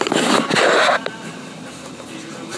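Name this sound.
puppy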